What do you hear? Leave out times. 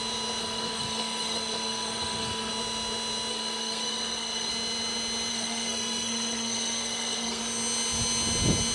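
Hot-air blower of a homemade fluid-bed coffee roaster running steadily during a roast, a motor whine made of several steady tones.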